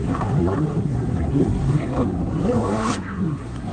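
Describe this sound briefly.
Freestyle jet ski engine revving up and down, its pitch rising and falling as the ski is thrown through flips and spins, with water spray. Spectators' voices chatter close by.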